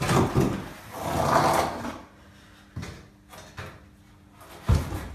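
Cardboard packaging scraping and rustling as a bicycle wheel in its cardboard protector is pulled out of the bike box, then a few light knocks and a single heavy thump about four and a half seconds in.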